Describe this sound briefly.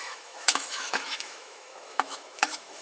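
A metal spoon scraping and clinking against the inside of a stainless steel camp pot as food is stirred and scooped out, in irregular sharp clicks and taps.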